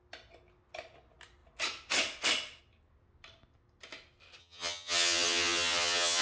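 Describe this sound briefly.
DeWalt cordless driver running bolts into the engine's front accessory drive: a few short trigger blips.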